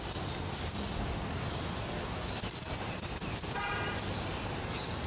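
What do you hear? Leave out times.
Dry fallen leaves rustling in short bursts as a cat noses and shifts about in them.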